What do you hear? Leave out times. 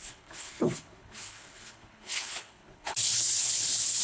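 Metal putty knife scraping and spreading wall filler across a plastered wall in irregular strokes.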